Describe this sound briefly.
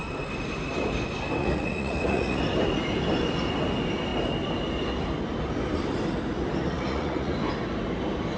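New York City Subway R160 cars moving through the station, with a steady rumble of wheels on rail. High squealing tones come and go over the rumble several times.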